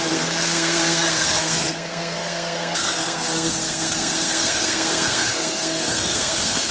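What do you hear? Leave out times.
Stihl gas-powered cut-off saw running at high speed, its two-stroke engine holding a steady tone while the blade cuts through corrugated steel roof decking with a loud hiss.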